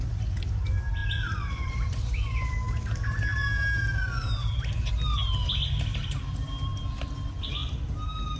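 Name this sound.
monkey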